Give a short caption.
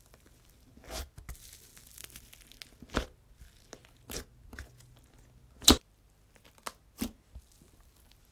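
Soft, sizzly slime mixed with clay being poked and stretched by hand, with a faint high crackling hiss and scattered sharp pops and clicks.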